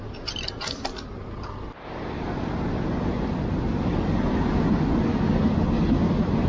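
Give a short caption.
A few light metallic clinks over a low hum.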